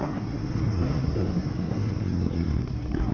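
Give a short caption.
Motocross bike engine racing on a dirt track, revving hard and dropping back over and over as it accelerates and shifts.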